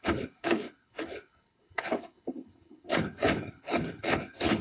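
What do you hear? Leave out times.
Knife chopping onions on a chopping board.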